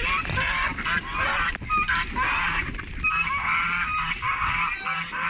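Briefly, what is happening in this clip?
A flock of domestic ducks and other poultry calling together: many loud, overlapping calls.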